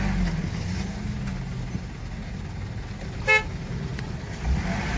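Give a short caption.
Jammed road traffic: car engines running.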